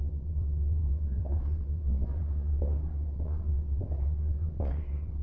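Steady low room rumble, with a few faint knocks and rustles of handling and movement and one sharper click about four and a half seconds in.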